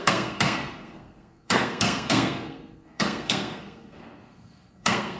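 Hand hammer striking the welded-in steel patch on a 1927 Ford cowl: sharp metallic blows in quick groups, three, then three, then two, and a single blow near the end, each ringing briefly in the sheet metal.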